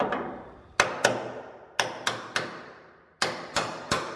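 Hammer blows on a worn steel door hinge on a Fox-body Mustang's body: about ten sharp metallic strikes in uneven groups, each ringing briefly.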